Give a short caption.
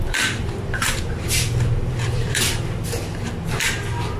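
A fork scraping and clicking against a steel plate while stirring mashed boiled potatoes with flour and spices.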